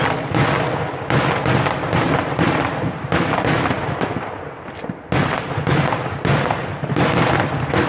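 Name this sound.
fireworks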